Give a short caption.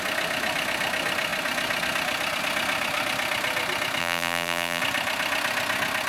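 A vintage MAN Ackerdiesel tractor's diesel engine running steadily.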